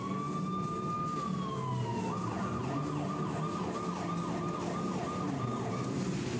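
Police siren wailing: it rises fast, holds, and falls away, then switches to a fast yelp of about three sweeps a second that stops shortly before the end.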